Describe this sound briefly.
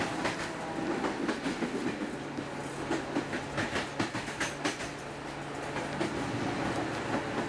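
Caterpillar-engined LDH diesel-hydraulic locomotive working under load as it pulls the train away, heard from the coupling just behind it, with wheels clicking over rail joints.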